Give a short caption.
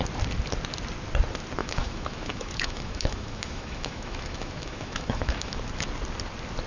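Bonfire crackling: irregular sharp pops and snaps of burning wood over a low, steady rush of flame.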